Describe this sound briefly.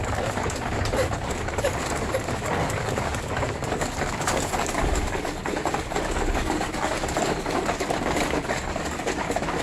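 A flock of domestic pigeons cooing, over a constant patter of fine clicks from the birds pecking seed out of plastic feeding bowls.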